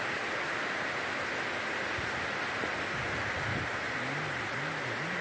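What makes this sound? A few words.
rain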